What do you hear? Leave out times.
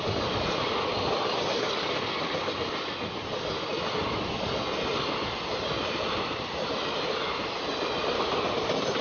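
Express-train passenger coaches passing close at speed: the steady noise of wheels running on the rails, with a light repeated clatter.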